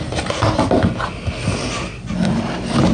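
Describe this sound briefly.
Handling noise: DVD cases knocked and rubbed as they are moved on a table, a few light taps and rustles.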